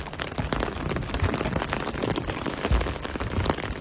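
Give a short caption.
Steady rain falling, a dense patter of many drops with individual drops ticking sharply.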